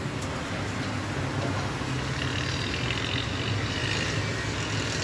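Compressed-air paint spray gun hissing steadily while spraying, over the low, even hum of a running air compressor.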